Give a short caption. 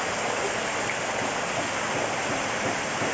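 Steady, even rushing noise with no breaks or changes in level.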